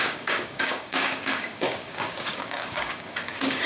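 Tarot cards being drawn from a deck and laid down on a wooden table: a quick series of light snaps and taps, the sharpest a little over a second in.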